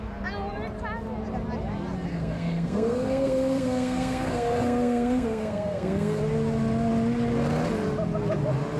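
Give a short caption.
Autocross car engines revving hard on a dirt track, the pitch rising and falling with throttle and gear changes.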